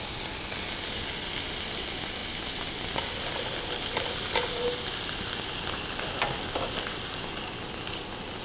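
Marinated tofu cubes pan-frying in hot oil: a steady sizzle with a few faint pops.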